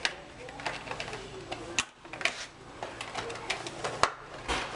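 Irregular sharp clicks and light rattling of a black plastic packaging tray being handled as a mini RC helicopter is freed from its strap and lifted out.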